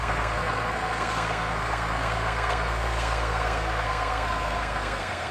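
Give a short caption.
Large diesel wheel loader's engine running.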